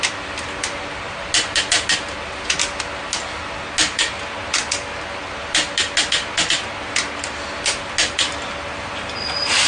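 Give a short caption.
Ratcheting clicks of a click-type torque wrench tightening connecting-rod nuts on a Chevy 454 big-block bottom end. The clicks come in short, quick runs of a few at a time, with pauses between runs.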